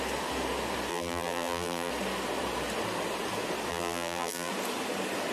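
River water rushing over rocky rapids, a steady hiss, with low held tones underneath that shift every second or so. Two faint clicks come about two thirds of the way in.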